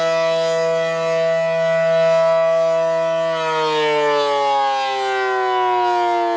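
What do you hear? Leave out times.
ACA Allertor 125 outdoor warning siren, wired to run in reverse, sounding a steady alert chord from its 9/12-port rotor. Its loudness swells and fades as the horn rotates.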